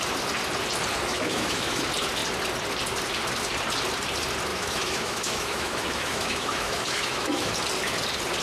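Gear oil draining from the opened rear differential drain hole into a basin: a steady, rain-like pattering hiss with scattered faint ticks.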